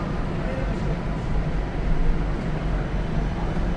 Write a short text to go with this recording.
Prominent onset, glides of tram wheels, people. Recording gear: Zoom F4 field recorder.